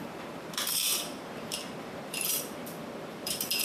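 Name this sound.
coffee grinder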